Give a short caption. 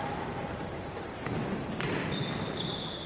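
Basketball play on a hardwood court: sneakers squeak in several short high chirps, and a ball bounces.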